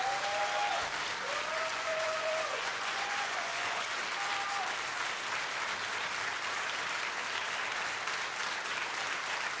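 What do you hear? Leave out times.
Studio audience applauding, starting suddenly and going on steadily.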